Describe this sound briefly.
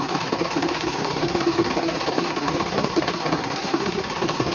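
CNY computerised embroidery machine stitching a design: a steady, rapid run of needle strokes over the hum of its motor.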